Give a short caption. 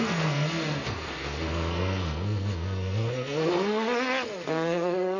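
Rally cars driven flat out one after another, their engines revving hard up through the gears and dropping back at each shift or lift as they pass.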